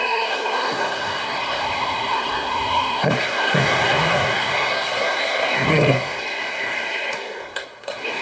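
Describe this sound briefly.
Philips hand mixer running with its beaters on a test after a gear replacement.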